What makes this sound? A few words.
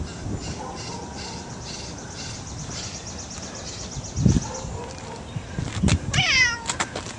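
cat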